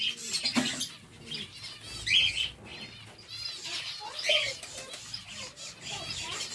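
A flock of zebra finches calling: repeated short chirps, with a few louder calls standing out over the steady chatter.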